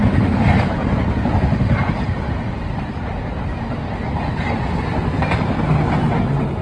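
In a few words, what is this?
train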